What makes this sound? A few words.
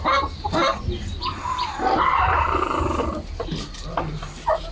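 chicken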